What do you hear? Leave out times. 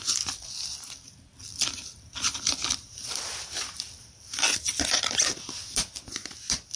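Plastic fidget toys and a clear plastic mochi tub being handled: irregular clicks, taps and rustles.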